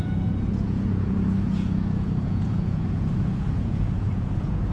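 Steady low rumble of road traffic, with wind on the microphone.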